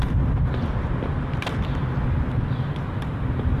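A metal crutch tapping on asphalt a couple of times as a boy hobbles along, over a steady low rumble.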